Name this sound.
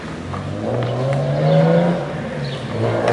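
engine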